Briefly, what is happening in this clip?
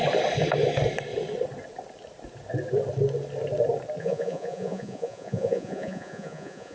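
Scuba diver's exhaled breaths through the regulator, heard underwater.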